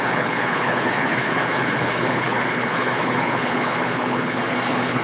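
Steady industrial background noise of a running plant floor: a loud, even mechanical roar with a low hum underneath.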